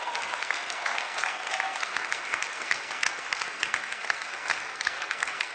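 Audience applauding, a dense steady clapping that starts to die down near the end.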